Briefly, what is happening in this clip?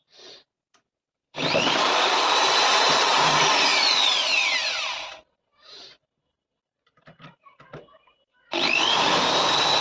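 Cordless drill driving gypsum screws through the subwoofer's metal mounting frame into the wooden enclosure.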